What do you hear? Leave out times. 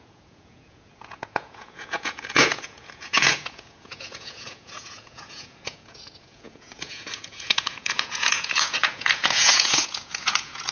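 Packaging crinkling and tearing as it is opened, in stretches with short pauses.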